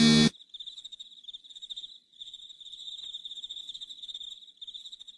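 An alarm clock buzzes loudly for about a second, then crickets chirp in a steady high pulsing trill. Near the end a faint hiss comes in as a radio is switched on.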